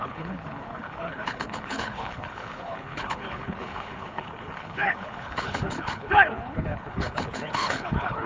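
Men's shouts and calls across an open rugby pitch as play runs, the loudest shout about six seconds in, with a few short sharp knocks among them.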